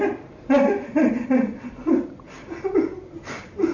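A young man laughing in a string of short bursts, about two a second, the first ones loudest and the rest softer.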